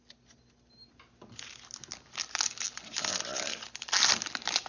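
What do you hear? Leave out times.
Foil wrapper of a 2019 Topps Series 1 baseball card pack crinkling and tearing as it is pulled open by hand.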